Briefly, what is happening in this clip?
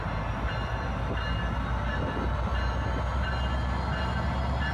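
SunRail commuter train's diesel locomotive running as the train pulls along the platform, a steady low engine drone.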